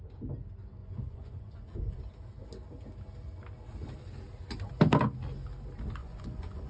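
Hands working wire ends and a crimp-on butt connector: soft clicks and rustles, with one louder clatter about five seconds in, over a steady low hum.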